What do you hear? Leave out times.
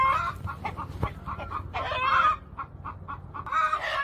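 Chickens clucking and calling over and over, several birds at once, with a rooster crowing among them.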